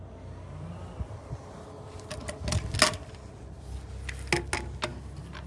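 Irregular metallic clicks and knocks from a vintage hand-cranked rotary egg beater being handled. The loudest knock comes near the middle, and a quick run of clicks follows about a second and a half later.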